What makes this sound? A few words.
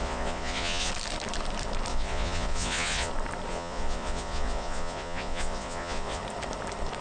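plastic packaging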